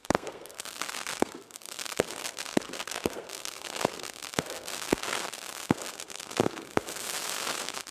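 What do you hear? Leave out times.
Consumer firework battery going off.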